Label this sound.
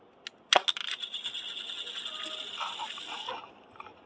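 disc shooter toy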